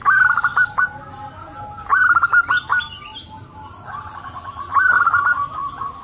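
Zebra doves cooing: three loud bursts of rapid, staccato notes about two seconds apart, with softer cooing from other doves running underneath.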